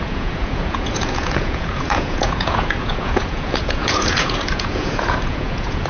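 Close-up chewing of lahmacun, with many small wet mouth clicks and crackles that are thickest through the middle.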